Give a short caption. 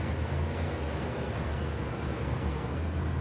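Full-size monster truck engines running loudly, revving up and down now and then.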